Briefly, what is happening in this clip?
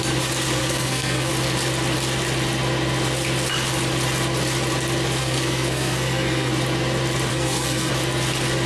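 A stone pestle working in a granite mortar, with scattered knocks.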